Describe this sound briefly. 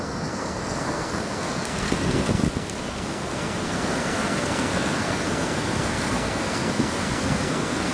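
Hurricane-force wind and heavy driving rain blowing steadily, with gusts buffeting the microphone.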